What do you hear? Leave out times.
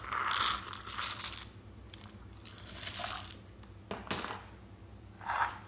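Small plastic containers being handled.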